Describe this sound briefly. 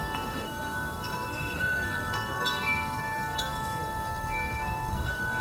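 Metal wind chimes ringing irregularly in the breeze, overlapping tones struck at random and left to ring, over a low rumble of wind on the microphone.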